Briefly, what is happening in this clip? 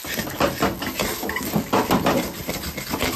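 Wooden spatula scraping and turning fried rice in a wok, in irregular bursts of scrapes and knocks.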